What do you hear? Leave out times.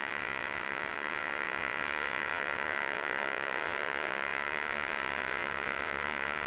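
Jet airliner's engines spooling up.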